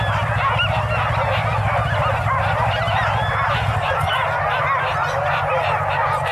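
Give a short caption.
A chorus of many sled dogs yelping and howling at once in a dense, wavering din: harnessed teams excited and eager to run at a race start.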